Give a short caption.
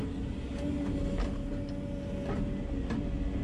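Hidromek 140 LC excavator's diesel engine and hydraulics running steadily under work, heard from inside the cab, with a drone holding several steady tones.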